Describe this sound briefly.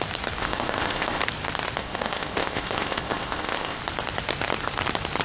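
Rain, with a faint steady hiss.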